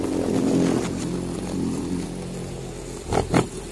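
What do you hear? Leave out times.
Dramatic soundtrack bed under title cards: a sustained low drone that slowly swells.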